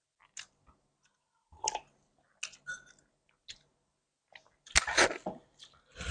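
Close-miked mouth sounds of eating roti canai soaked in curry gravy: scattered wet chewing and lip smacks, sparse at first and coming thicker near the end.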